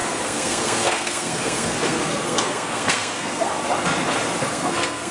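Metal workshop din: a steady machine hum with about half a dozen sharp clanks and rattles of thin stainless steel sheet blanks being lifted and stacked.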